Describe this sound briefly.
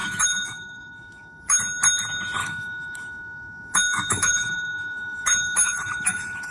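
Two pet call bells (paw-print desk bells) dinged repeatedly in quick flurries of several strikes, each ring fading slowly.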